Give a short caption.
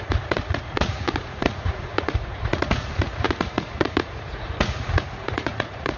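A fireworks display.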